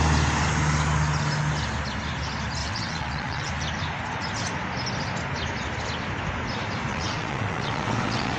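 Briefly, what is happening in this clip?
Many small birds chirping in the trees, with dense short overlapping chirps over a steady background hiss.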